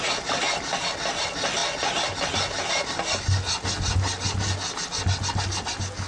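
Thick, creamy curry gravy simmering in a frying pan around chicken meatballs, bubbling and spitting in a rapid, dense crackle.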